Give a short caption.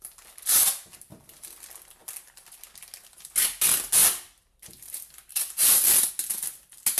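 Brown packing tape pulled off its roll in a run of short, loud screeching strips and wound around a plastic-bagged parcel, with the plastic bag crinkling between pulls.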